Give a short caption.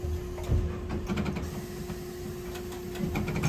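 Hankai Tramway Type 701 streetcar running, heard from on board: a low rumble of wheels on rail under a steady hum, with a few sharp knocks along the way.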